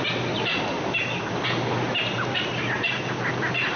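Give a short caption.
Birds calling.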